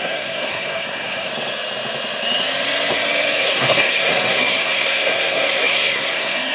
Sound effects > Objects / House appliances
A hand mixer recorded on a phone.